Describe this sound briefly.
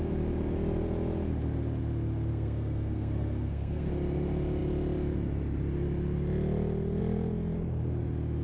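KTM motorcycle engine under way, its pitch rising and falling as the throttle is rolled on and off through bends.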